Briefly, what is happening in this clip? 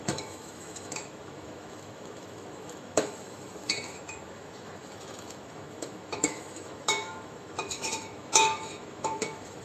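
Metal spoon stirring milk and makhana in a stainless steel pot, clinking and scraping against the pot's sides in irregular taps, some of which ring briefly.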